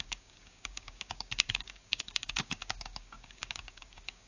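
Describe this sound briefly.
Typing on a Keychron Q60 mechanical keyboard with Drop Holy Panda X tactile switches and Drop Tokyo60 keycaps.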